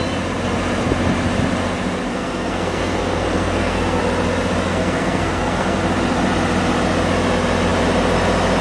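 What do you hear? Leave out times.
Diesel-pushed push-pull commuter train rolling slowly past, wheels squealing as it slows into the station.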